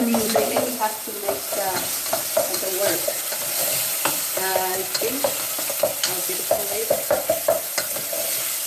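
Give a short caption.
Diced vegetables frying and sizzling in a stainless steel pot on a gas burner, stirred with a wooden spoon that taps and scrapes against the pot over and over.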